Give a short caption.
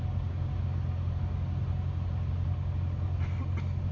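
Cessna 150's Continental O-200 four-cylinder engine and propeller droning steadily, heard inside the cabin on a night approach.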